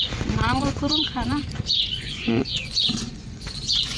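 Small birds chirping, short falling chirps about once a second, with a woman's voice speaking softly for about a second early on.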